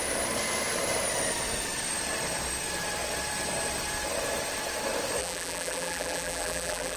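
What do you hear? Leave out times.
Corded electric drill running steadily with a curd-churner whisk spinning inside a hollowed watermelon, churning the flesh into juice.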